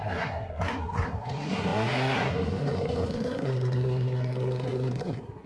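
Monster truck engines at full throttle in a drag race. The engine note climbs about two seconds in, holds high, then falls away near the end.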